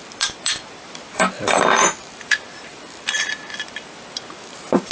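Small metal hardware being handled: steel nuts and washers clinking and knocking against a threaded brass lamp nipple and the mirror pedestal. Several sharp clicks, a short scrape about two seconds in, and a brief metallic ring a little later.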